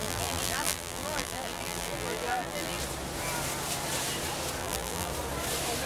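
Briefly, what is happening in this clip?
Large plastic bags rustling as they are shaken open and filled with air, with wind on the microphone and people talking around them.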